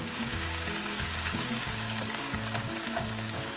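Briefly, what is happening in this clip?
Choy sum sizzling in hot oil in a stainless steel wok as it is stir-fried, the spatula scraping and tossing the greens against the metal.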